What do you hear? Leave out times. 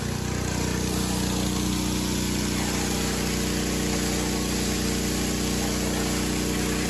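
A pressure washer running steadily: its motor hums under the hiss of water jetting from an undercarriage-cleaner spray bar against a riding mower's deck and the wet pavement.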